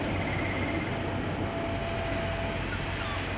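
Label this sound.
flail mower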